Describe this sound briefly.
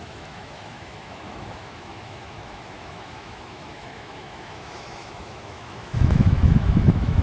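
Steady rush of a river running over rocks.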